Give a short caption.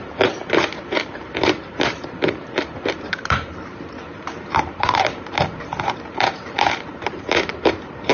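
Dry chalk crunching as it is bitten and chewed.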